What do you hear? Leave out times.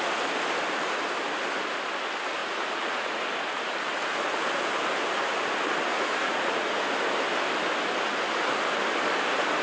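Small sea waves washing in over a rocky, stone-strewn shore.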